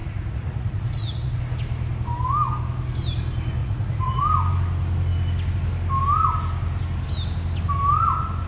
Sound effects > Animals
Tu hú bird at relative's neighbor's house. Record use Zoom H4n Pro 2025.01.16 10:35